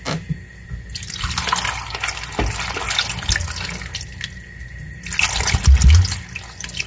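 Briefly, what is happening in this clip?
Water poured into a frying pan full of mussels, in two splashing pours, with sharp knocks as onion and vegetables go into the pan and a faint steady high whine underneath.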